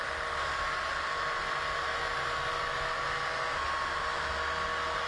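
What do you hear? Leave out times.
Small handheld hair dryer running steadily: an even rush of air with a steady motor whine.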